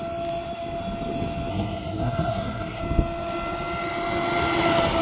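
Electric motor of a Cyber Storm 33 mono-hull RC boat, running on a 4S LiPo pack, giving a steady high whine at speed; the pitch dips slightly near the end.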